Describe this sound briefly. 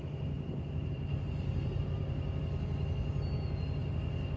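Chiltern Railways Class 68 diesel locomotive's V16 engine working hard as it hauls its coaches away, a deep steady engine note with a thin high whine.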